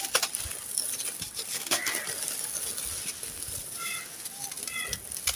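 A dry, gritty sand-cement lump crunching and crumbling in bare hands, with scattered sharp crackles and a hiss of falling grains. Two short, high chirps sound in the second half.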